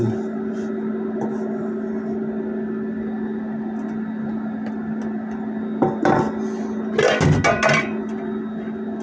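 Steady hum of an induction cooktop running, with a wooden spatula clattering against an aluminium pot about six seconds in and again in a quick run of knocks about a second later.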